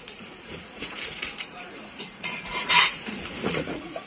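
Metal office-chair parts clinking and clanking against each other and the box as they are lifted out of a cardboard carton, with plastic wrapping rustling; the loudest, ringing clank comes about three seconds in.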